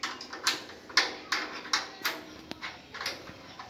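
Sharp, irregular knocks and clicks, about two or three a second, from a thappattai frame drum being handled while its metal tension bolts are fitted and tightened, some knocks leaving a short ring from the drum.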